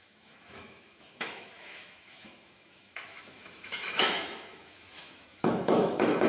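Knocks and taps on ceramic floor tiles being set in mortar: scattered faint knocks at first, then near the end a fast run of loud taps, about five a second.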